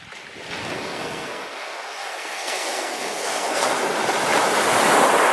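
A small sea wave breaking and washing up the beach, a rushing sound that swells over several seconds and is loudest near the end.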